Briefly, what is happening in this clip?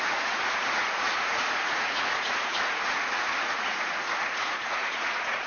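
Audience applauding.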